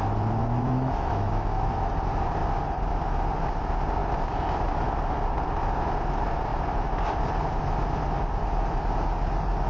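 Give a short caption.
Triumph TR5's 2.5-litre straight-six pulling on the move.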